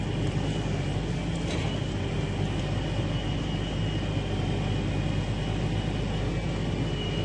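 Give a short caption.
Log truck's diesel engine running steadily to drive the hydraulics of its knuckle-boom loader, with a hydraulic whine that comes and goes as the crane swings logs.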